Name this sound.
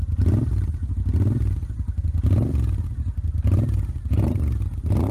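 motorcycle engine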